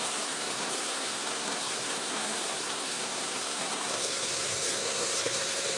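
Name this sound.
stream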